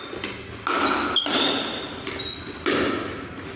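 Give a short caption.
Pickleball rally.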